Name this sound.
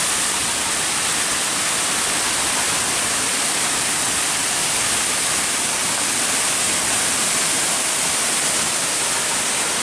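rushing water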